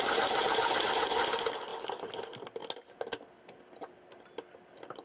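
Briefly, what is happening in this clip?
Hand-crank spiralizer cutting a sweet potato into spiral strands.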